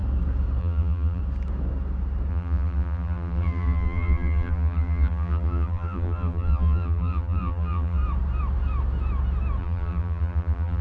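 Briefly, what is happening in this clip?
Steady low rumble of a boat's engine.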